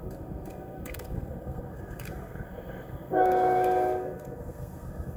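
Locomotive air horn on an approaching Norfolk Southern intermodal train sounding one blast of about a second, a little past halfway, over the train's steady low rumble.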